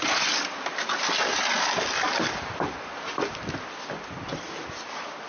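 Bricklaying work: a run of gritty scrapes of bricks and mortar with a few short clinks, and a louder scrape near the end.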